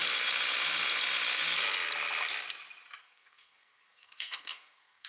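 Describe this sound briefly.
KitchenAid stand mixer whisking in a stainless steel bowl.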